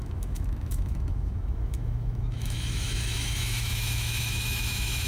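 Cordless drill spinning up about two seconds in, then whining steadily at a high pitch for about four seconds, over a low rumble.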